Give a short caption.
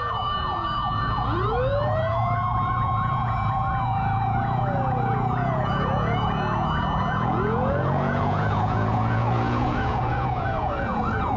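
Emergency-vehicle sirens from a fire truck parade.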